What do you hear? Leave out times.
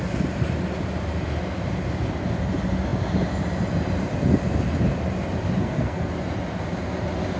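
Loaded double-stack container well cars rolling past at steady speed: a continuous rumble of steel wheels on rail, with some clatter.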